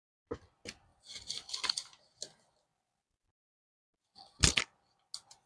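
Paper crinkling and rustling in the hands as a folded paper leaflet and sticker strip are handled: a couple of short crackles, a longer crinkle around one and a half seconds in, and the loudest rustle about four and a half seconds in.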